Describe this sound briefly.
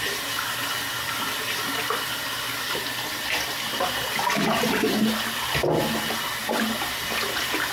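Cold tap water running into a sink, with irregular splashes as a face is rinsed off after shaving.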